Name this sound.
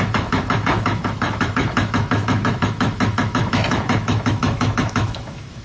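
frying pan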